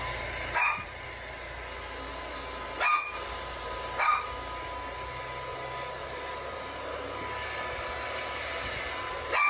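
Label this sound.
hair dryer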